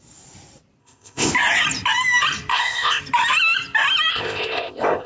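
An animal crying out in a run of about five loud, harsh calls in quick succession, starting about a second in, followed by a sharp thump near the end.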